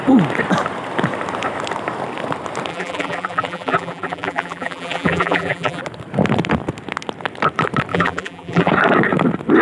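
Seawater sloshing and splashing around someone wading about waist-deep, an irregular run of splashes with heavier bursts about six and a half seconds in and again near the end.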